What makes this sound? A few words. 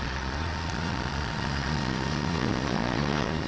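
zipline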